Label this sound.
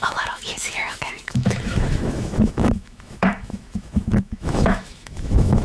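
whispering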